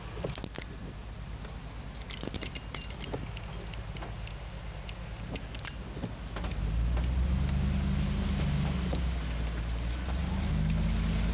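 Inside a car driving on wet city streets: steady low engine and road rumble with scattered sharp clicks and ticks in the first half. The rumble grows clearly louder about seven seconds in as the car gets moving, and again near the end.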